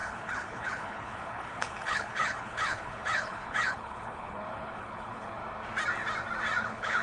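Crows cawing in two runs of quick repeated caws, the first about one and a half seconds in and the second about five and a half seconds in, over a steady background hum.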